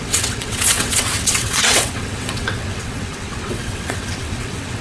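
Candy bag crinkling in a few short rustles as sour gummy snakes are taken out, the loudest near one and a half seconds in.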